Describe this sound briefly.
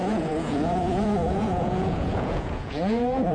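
65cc two-stroke motocross bike engine revving hard under racing load. Its pitch keeps climbing and dropping with throttle and gear changes.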